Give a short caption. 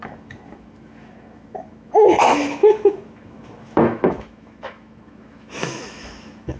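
Short bursts of giggling laughter and breathy gasps from a girl chugging a glass of water.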